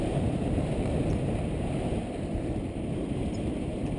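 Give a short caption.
Wind buffeting a helmet-mounted camera's microphone, mixed with mountain bike tyres rolling over a dirt trail.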